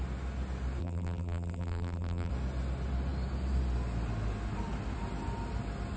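Steady low machinery drone on an airport apron, from the parked airliner and its ground equipment. The low hum turns rougher and uneven about four and a half seconds in.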